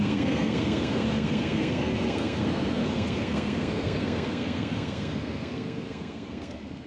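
Steady wind noise rushing over a handheld microphone outdoors, fading out over the last couple of seconds.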